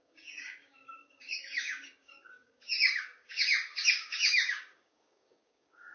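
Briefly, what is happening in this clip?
Cockatiel calls: a run of short, chirping notes, some single, some in quick groups of up to four, with brief pauses between groups.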